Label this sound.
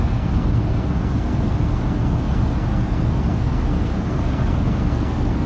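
ferry engine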